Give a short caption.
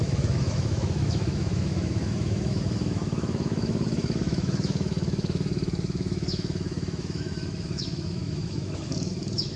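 A loud, steady low engine rumble.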